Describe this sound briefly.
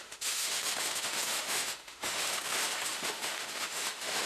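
Aluminum foil crinkling and crumpling as it is folded and scrunched tightly around a potato by hand.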